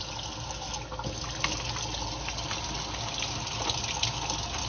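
Kitchen faucet running steadily into a stainless steel sink, the stream splashing over hands being lathered beneath it.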